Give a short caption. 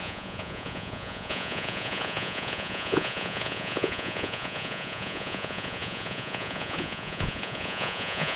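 Sliced beef and ginger sizzling in a nonstick frying pan while a wooden spatula stirs them.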